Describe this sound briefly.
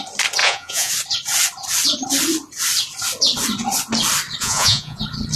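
Hands crumbling and scraping dry clay clods on a concrete floor and scooping them into a plastic bowl: a quick run of gritty scrapes and crunches. The clay is being broken up fine before it is soaked for plastering a mud stove.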